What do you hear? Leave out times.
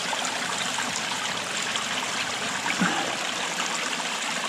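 Running water flowing steadily.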